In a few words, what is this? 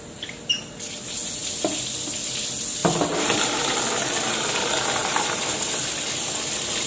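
water tap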